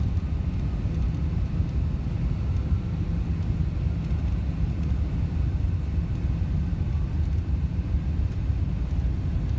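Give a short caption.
Cabin noise of a Boeing 747-400 taxiing, heard from a seat over the wing: a steady low rumble from its Pratt & Whitney PW4056 turbofans at taxi power, with a faint steady whine above it.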